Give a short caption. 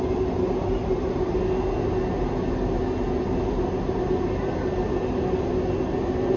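Dubai Metro train running between stations, heard inside the car: a steady rumble of wheels on the track with a constant low hum.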